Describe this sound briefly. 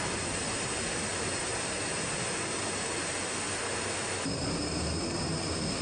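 TIG welding arc on stainless-steel pipe: a steady hiss with a high-pitched buzz, its tone shifting abruptly a few times.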